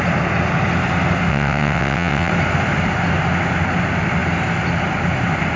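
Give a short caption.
KS 9300 four-wheel-drive combine harvester running steadily while it harvests paddy.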